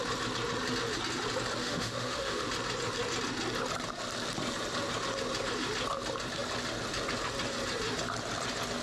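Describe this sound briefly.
A 3 horsepower electric motor driving a large meat grinder, running steadily as it grinds raw pork.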